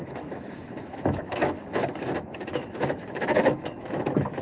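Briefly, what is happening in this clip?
Steady running noise of a small fishing boat.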